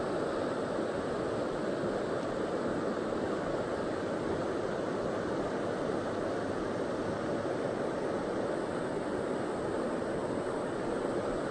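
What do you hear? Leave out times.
Shallow, stony river running steadily over rocks and riffles.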